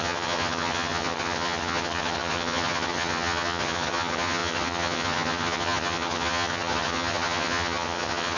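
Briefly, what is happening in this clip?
Mountain stream water rushing and splashing over rocky cascades, a steady unbroken rush.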